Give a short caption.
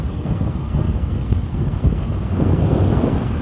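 Motorcycle riding at speed.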